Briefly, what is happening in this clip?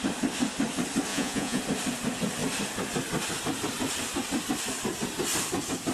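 LMS Princess Coronation Class four-cylinder Pacific No. 6233 'Duchess of Sutherland' working a train at low speed. Its exhaust chuffs in an even rhythm over the hiss of steam from the open cylinder drain cocks, growing louder as the engine comes closer.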